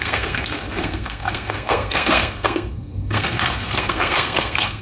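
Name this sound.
aluminium foil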